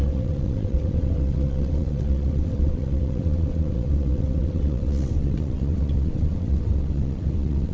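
Steady low rumble of a jet airliner's engines and airflow, heard from inside the cabin, with a steady hum that stops about five seconds in.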